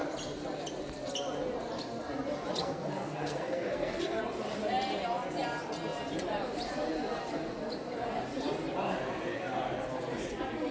Soundscapes > Urban
Cinema full of teenagers
Just a buncha yapping in a big room
yapping, talking, ambience, loud, voices, room, people, theater, yap, cinema